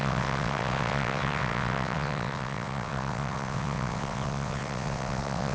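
Steady outdoor background noise with a low, steady hum that fades near the end, and a couple of faint high chirps.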